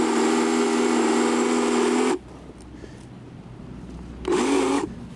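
Power saw cutting through brush: it runs at a steady pitch for about three seconds and cuts off sharply, then gives a short second burst about four and a half seconds in.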